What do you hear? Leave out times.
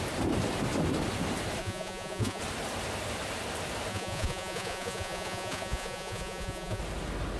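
A rainstorm.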